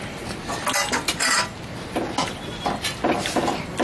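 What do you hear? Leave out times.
Steel plates and bowls clinking lightly in scattered, irregular clicks as a meal of rice is served and eaten by hand.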